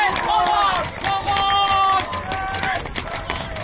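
Voices shouting and cheering just after a goal in a football match, with several long held shouts one after another.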